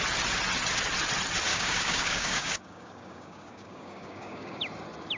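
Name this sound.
fountain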